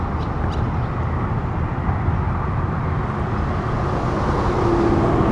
Sandbank on Rio Grande at Central Avenue. Recorded on Tascam DR-100MKII; Fade in/out 10 seconds Audacity, all other sound unedited.